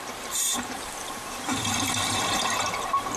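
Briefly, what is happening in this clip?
A scuba diver breathing underwater through a regulator.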